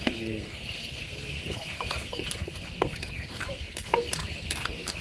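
A wooden pestle pounding papaya salad in a mortar: dull knocks that begin about two seconds in and come two to four times a second.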